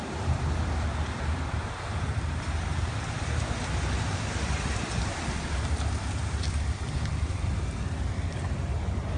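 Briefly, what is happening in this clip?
Street traffic and the engine of a police car pulling in to the curb and idling, over a steady low wind rumble on the microphone.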